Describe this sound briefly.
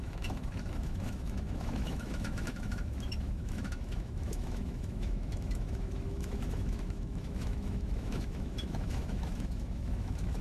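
Car driving slowly over an unpaved gravel road, heard from inside the cabin: a steady low rumble of engine and tyres, with frequent small clicks and knocks from the rough surface.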